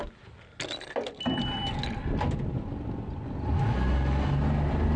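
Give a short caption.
Suzuki outboard motor running as the boat is throttled up and under way.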